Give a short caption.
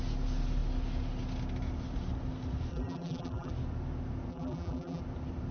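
MG Hector's parking-assist beeps in the cabin: one longer beep as the 360-degree camera view comes on.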